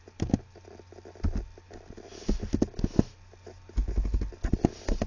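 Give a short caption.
Computer keyboard keys pressed one at a time, slowly and unevenly: scattered clicks and knocks, some with a low thump, over a steady low hum.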